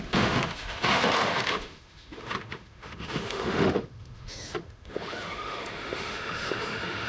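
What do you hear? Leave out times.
Element RC Enduro Trailwalker RC crawler driving over wooden plank steps and dirt: knocking and scraping of its tires and chassis on the planks.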